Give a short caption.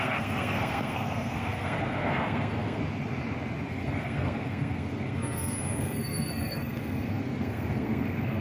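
Aircraft engine noise from a plane flying overhead.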